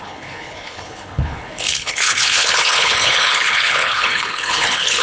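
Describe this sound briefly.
Hands stirring wheat grains in a wooden bowl, the kernels rattling lightly.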